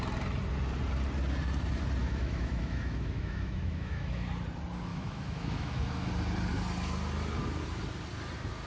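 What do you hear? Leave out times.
Motor vehicle noise.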